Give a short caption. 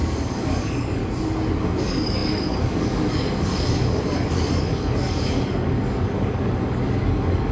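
Hong Kong MTR M-train electric multiple unit running, heard from inside the car: a steady rumble of wheels on track.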